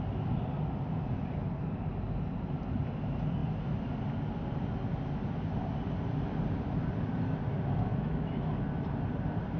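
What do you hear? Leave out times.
Steady running noise of an MRT Sungai Buloh–Kajang Line metro train (Siemens Inspiro) at speed in a tunnel, heard from on board at the front. A low rumble of steel wheels on rail, enclosed by the tunnel walls.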